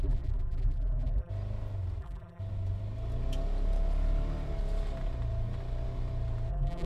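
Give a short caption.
Side-by-side UTV engine running as it drives over a rough woods trail, heard from inside the cab: a steady low drone with a held higher tone.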